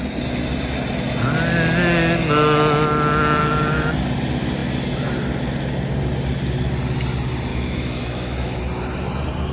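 Motor traffic: a vehicle engine running with a steady low hum, and a higher pitched engine tone from about one and a half to four seconds in.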